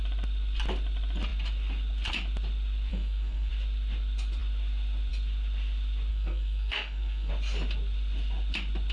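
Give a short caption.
A steady low hum with scattered knocks and clicks from hand work on the car's accelerator pedal and throttle linkage.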